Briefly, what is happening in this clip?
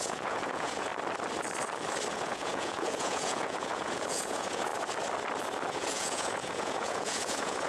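Sri Lanka Railways Class S11 diesel multiple unit running along the line, heard from its open doorway: a steady rush of wheel-on-rail and running noise.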